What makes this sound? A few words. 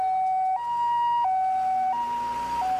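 ambulance siren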